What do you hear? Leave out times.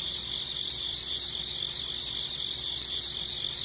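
Steady, unbroken chirring of crickets, a high insect chorus that starts and cuts off abruptly.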